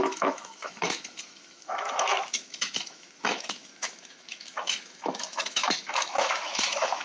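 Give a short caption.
Kitchen handling clatter: a bamboo cutting board knocked down onto a glass induction hob and a lidded frying pan moved about, a run of irregular knocks, clacks and scrapes.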